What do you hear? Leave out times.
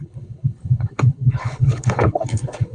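Pages of a large picture book being turned and handled close to the microphone.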